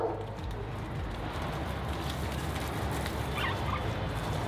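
Garden hose spraying water steadily over dogs and a gravel floor, a continuous even hiss. A short, faint dog whimper rises over it about three-quarters of the way through.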